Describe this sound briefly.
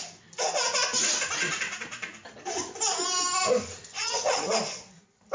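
A baby laughing in repeated bursts of giggles and belly laughs, with short pauses between them.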